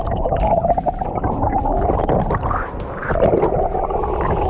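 Muffled sloshing and bubbling of seawater around a submerged camera microphone, over a low rumble. The high sounds drop out suddenly just after the start and return near the end.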